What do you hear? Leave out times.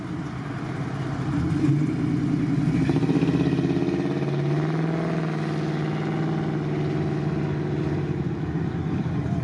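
Classic car engines running with road noise. One engine rises in pitch as the car accelerates.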